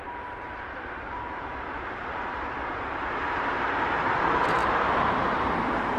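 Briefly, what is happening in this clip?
Steam train hauled by steam locomotives Hv3 995 and Tv1 933 approaching, its running noise growing steadily louder.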